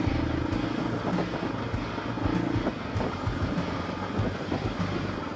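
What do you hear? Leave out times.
KTM 500 dirt bike's single-cylinder four-stroke engine running under way, the revs rising and falling as the throttle opens and closes. Occasional sharp knocks and rattles come from the bike working over rough ground.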